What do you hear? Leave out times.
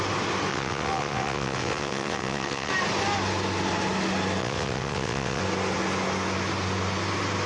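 Diesel engine of a rice combine harvester bogged in paddy mud, running steadily.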